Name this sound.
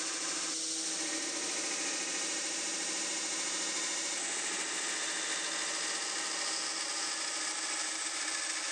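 belt grinder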